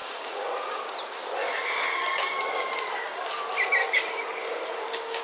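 Rural bird sounds: a rooster crowing with one long drawn-out call from about one and a half seconds in, and small birds chirping briefly about three and a half seconds in, with a few light clicks.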